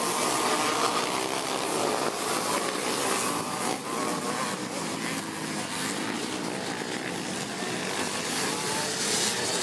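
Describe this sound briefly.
Engines of a pack of racing three-wheeler ATVs, running at high revs together. The pitches rise and fall as the riders rev and shift.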